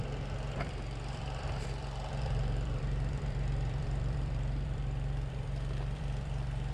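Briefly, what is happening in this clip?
Excavator engine idling steadily with a low, even hum, while stiff plastic spiral hose wrap is worked around hydraulic hoses, giving a few clicks and short scratchy rustles now and then.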